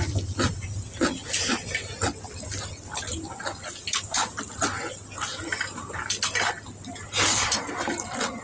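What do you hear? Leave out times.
Close-up eating sounds: chewing and lip-smacking as rice is eaten by hand, heard as many small sharp clicks.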